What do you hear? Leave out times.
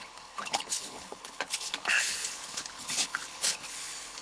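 Handling noises at an ice-fishing hole while a hooked whitefish is worked.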